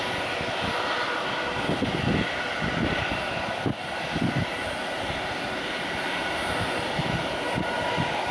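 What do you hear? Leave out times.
Boeing 747-400 climbing out after take-off, its four turbofan engines making a steady, distant rushing drone. Irregular low thumps sound under it throughout.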